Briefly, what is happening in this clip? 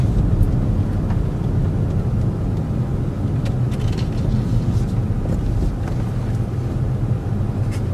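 Inside a car driving slowly: steady low rumble of engine and road noise in the cabin, with a few faint ticks.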